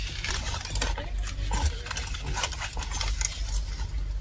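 Light, irregular clicks and rustling from handling a nylon shoulder bag's strap and its metal swivel snap hooks.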